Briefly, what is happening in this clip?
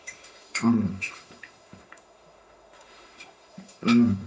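A person eating meat off a fork: small clicks of the metal fork and quiet chewing.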